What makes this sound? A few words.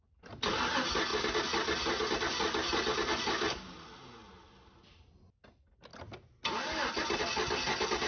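engine starter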